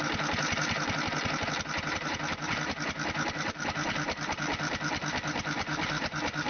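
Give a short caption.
Antique Cushman Cub throttle-governed one-cylinder four-stroke stationary engine running steadily on almost pure 91% rubbing alcohol, a rapid even beat of firing strokes.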